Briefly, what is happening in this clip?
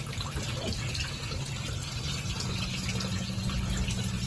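Shallow water in an inflatable kiddie pool lapping and trickling softly as a child's hands move a toy doll through it, with a few small drips and splashes.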